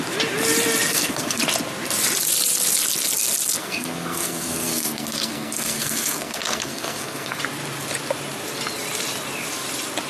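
Water running or being poured in short gushes, the longest lasting about a second and a half and stopping suddenly about three and a half seconds in, followed by scattered drips and light clicks.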